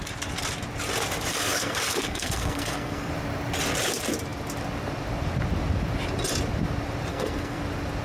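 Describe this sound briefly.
Ash-covered aluminum foil crinkling and rustling in bursts as it is lifted out of a metal pan and dumped, with scattered knocks and scrapes of metal pans and a cast iron Dutch oven. A faint steady hum sits underneath.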